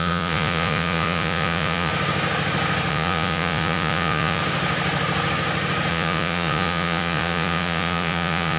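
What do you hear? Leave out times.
Single-cylinder 24 hp dompeng diesel engine running steadily, belt-driving a sawmill band saw.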